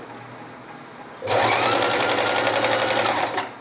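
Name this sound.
sewing machine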